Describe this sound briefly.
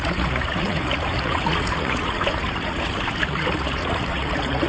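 River water running steadily over the streambed, an even rushing hiss.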